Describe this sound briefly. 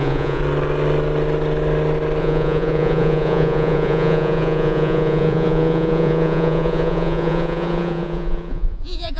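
A vehicle's engine driving along a sand track, heard from the cabin by a side window.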